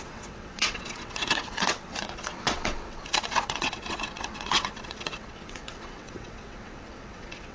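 A plastic DVD case being handled and turned over: scattered sharp clicks and knocks of the case with rustling of its paper insert, the loudest knock about four and a half seconds in.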